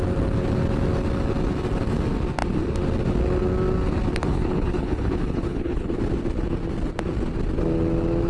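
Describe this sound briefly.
Yamaha FZ1 motorcycle's engine running at speed under heavy wind noise on the microphone.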